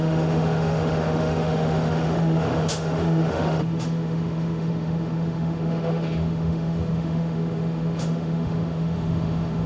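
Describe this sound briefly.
A steady machine drone, such as a running engine.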